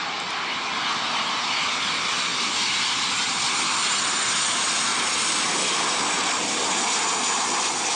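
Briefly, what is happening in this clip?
Boeing 737-700 airliner on final approach passing close by, its CFM56 jet engines getting louder as it nears, with a faint falling whine in the high notes.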